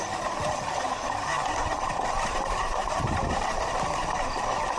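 Bicycle rolling over a rough, muddy gravel trail: steady tyre noise and rattling from the bike, with a few low knocks about three seconds in.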